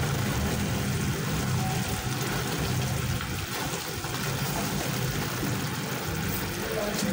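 Sugar and corn-syrup mixture boiling in a non-stick pan, a faint steady bubbling sizzle as the syrup heats toward thickening.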